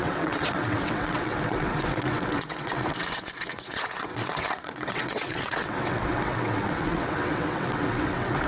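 A stack of 2012 Topps Platinum football cards being handled and slid past one another, with a run of short crinkling and scraping sounds through the middle.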